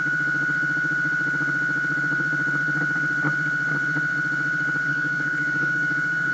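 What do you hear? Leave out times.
Electric drive motor of a radio-controlled model pirate ship running steadily, heard through the hull: a constant high whine over a low hum.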